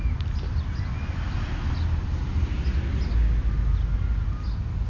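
Outdoor ambience: birds chirping now and then, short calls scattered through, over a steady low rumble.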